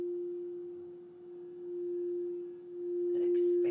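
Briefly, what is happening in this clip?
Quartz crystal singing bowl sounding one steady, pure tone as a mallet is drawn around its rim, the tone swelling and fading in slow waves. Several short sounds of another kind cut in over it now and then.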